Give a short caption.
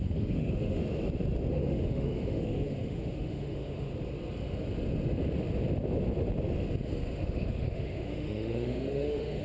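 Honda PCX125 scooter's single-cylinder engine under way, rising and falling with the throttle over a dense low rumble.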